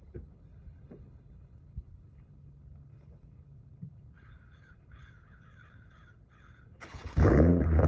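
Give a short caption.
BMW M240i's B58 3.0-litre turbocharged inline-six.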